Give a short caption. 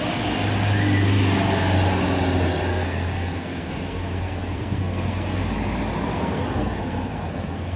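Road traffic: a motor vehicle drives past.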